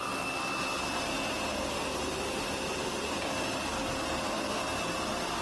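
Yeedi K700 robot vacuum running on carpet: a steady whir of its suction fan and brushes with a thin, high, steady whine over it.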